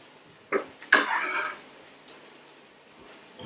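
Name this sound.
knife chopping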